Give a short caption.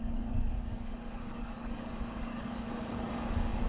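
Toyota Tacoma pickup rolling slowly with its engine running steadily, with a faint scraping from the front wheel, which the owner suspects is the brake dust cover rubbing on the rotor after a CV axle replacement.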